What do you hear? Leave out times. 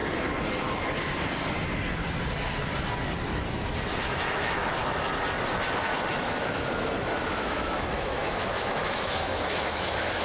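Jet airliner engines passing close: a loud low rumble throughout.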